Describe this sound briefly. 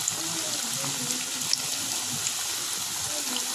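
Pieces of dough for daddies (chin chin) deep-frying in hot oil in a metal pan: a steady sizzle.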